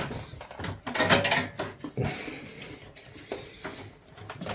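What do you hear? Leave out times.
Handling noises from a steel PC tower case: irregular clicks, knocks and scrapes of metal parts and cables being moved and slid.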